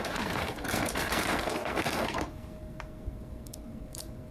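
A plastic bag of chocolate chips crinkling as it is handled, for about the first two and a half seconds. After it stops abruptly, a couple of faint clicks follow.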